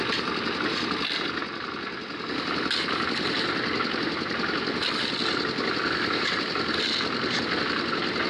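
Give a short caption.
Small concrete mixer's engine running steadily, with several sharp scrapes of steel shovels biting into sand.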